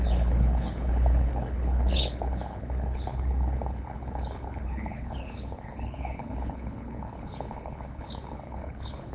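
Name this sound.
pouring water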